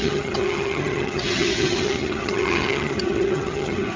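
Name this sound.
breathing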